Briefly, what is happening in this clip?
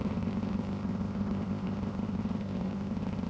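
Motorboat engine running steadily under way.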